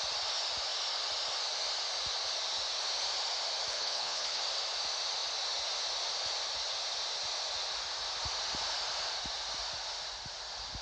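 Uniden PRO-401HH handheld CB radio's speaker giving steady open-squelch static hiss on channel 6 (27.025 MHz AM), with faint crackles. No signal or skip is heard: the band is closed.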